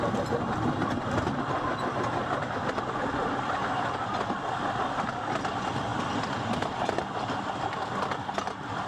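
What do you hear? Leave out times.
Narrow-gauge railway coach running along the track: a steady rumble and rattle of wheels on rails, heard from on board the moving train.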